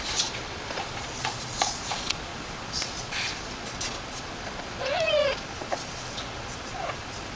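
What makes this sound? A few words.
kitten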